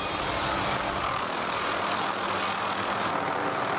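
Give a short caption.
Helicopter hovering overhead, its engine and rotor giving a steady, loud running noise; it is working a suspended tree-trimming saw on a dead tree.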